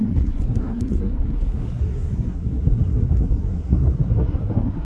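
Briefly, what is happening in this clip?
Wind buffeting the microphone of a camera on a parasail tow bar in flight: a dense, steady rumble.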